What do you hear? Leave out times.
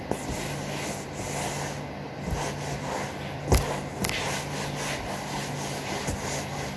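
Cloth wiping and rubbing across a sofa's leather-like seat, with scattered soft knocks.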